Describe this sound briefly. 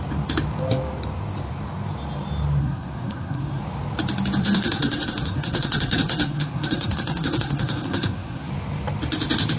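Metal palette knife spreading and mixing thick wet acrylic paint on a smooth surface.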